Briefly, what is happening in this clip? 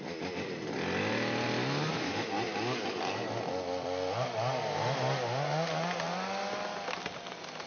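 Chainsaw cutting into a tree trunk, its engine revving up and down again and again as it bites.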